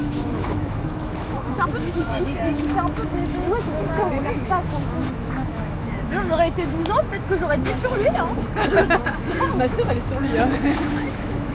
Île de la Cité, Paris, France - Tourists and sun
Young tourists discuss about sexfriends, water of the Seine river is flowing on stairs, a big tourist boat begins to navigate.